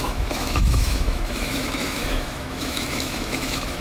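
Paper raffle coupons rustling and scraping as a hand rummages through them inside a wooden box, with a dull bump about a second in.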